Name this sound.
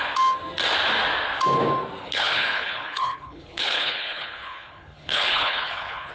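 baseball bat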